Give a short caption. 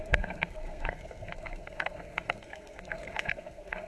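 Underwater sound picked up through a camera's waterproof housing.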